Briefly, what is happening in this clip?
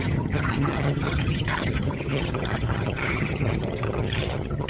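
Steady low rumble of wind and water around a small fishing boat at sea, with wind buffeting the microphone. A few short, sharp clicks and knocks sound now and then.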